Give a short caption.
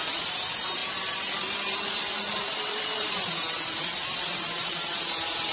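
Handheld electric marble cutter running steadily as its blade saws along a straight-edge through a marble floor slab, a continuous harsh, high-pitched cutting noise.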